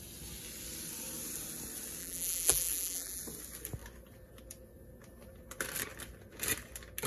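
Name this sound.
plastic packaging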